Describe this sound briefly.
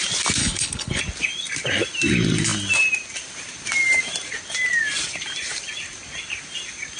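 Leaves and twigs rustling and snapping in dense undergrowth as a silverback mountain gorilla moves through it at close range.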